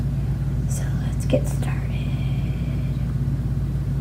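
A child's faint whispering over a steady low hum, with a brief click about one and a half seconds in.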